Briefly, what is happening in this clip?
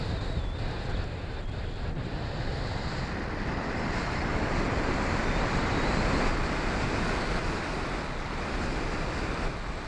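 Steady rush of air over a model airplane's onboard camera while it glides with the motor off.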